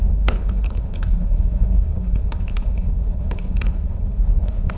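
Typing on a computer keyboard: irregular key clicks coming in quick runs, over a steady low hum.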